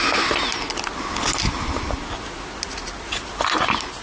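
Small metallic clicks and scrapes from the parts of a Chubb rim cylinder lock being handled and worked apart, with a cluster of clicks under one and a half seconds in and the loudest click just under three and a half seconds in.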